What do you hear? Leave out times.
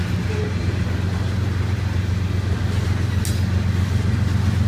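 Coal train hopper cars rolling past on the rails with a steady low rumble.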